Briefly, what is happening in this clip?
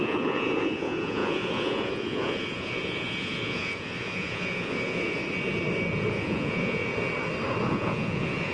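Military jet engine running on the ground: a steady high whine over a rushing roar.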